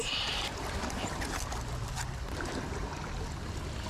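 Steady outdoor wind and sea noise: wind on the microphone over small waves washing against breakwater rocks, with a brief hiss at the very start.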